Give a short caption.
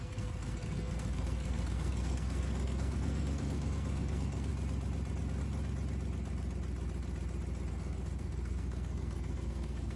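1959 Cadillac Miller-Meteor ambulance's V8 engine starting.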